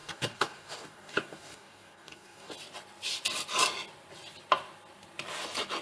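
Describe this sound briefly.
Kitchen knife cutting raw sweet potato into small cubes on a wooden cutting board.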